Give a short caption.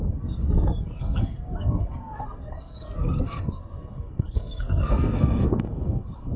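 Large gulls calling over and over with short, high, squealing whistles, several at a time, while feeding. A steady low noise runs underneath.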